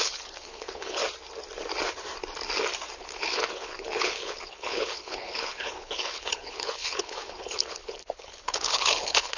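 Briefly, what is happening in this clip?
Close-miked crunching and chewing as two people bite into deep-fried, crumb-coated cheese corn dogs, one with a red crust and one with an orange breadcrumb crust.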